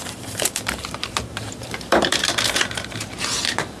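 A freshly opened pack of chrome trading cards being handled: soft crinkles and light clicks as the cards slide against each other, with a sharper click about two seconds in and a few small ones near the end.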